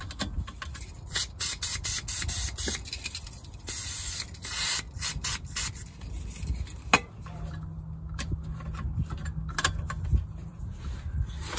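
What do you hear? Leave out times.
Small metal clicks and scrapes as a hex key and a plug screw are worked into the rear differential casing of a BMW E30 by hand.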